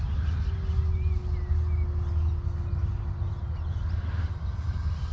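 A distant E-flite Cirrus SR22T electric RC plane in flight: its motor and propeller make a faint steady hum that sinks slightly in pitch as it passes, over a steady low rumble. A few faint chirps come near the middle.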